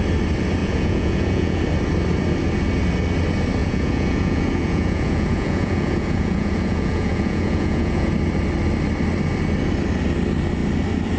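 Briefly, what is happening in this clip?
The radial piston engines and propellers of a 1949 Lisunov Li-2 (Shvetsov ASh-62IR nine-cylinder radials) running steadily, heard from on board.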